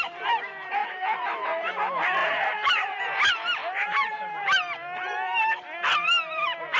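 Siberian sled huskies in harness at a race start, a chorus of many dogs howling, whining and yipping over one another, with sharp barks breaking in several times: the excited din of a team waiting to be let go.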